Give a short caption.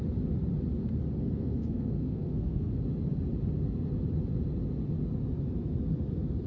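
Steady cabin noise of a jet airliner in its climb, heard from a window seat: engine and airflow noise making an even, low sound with no change.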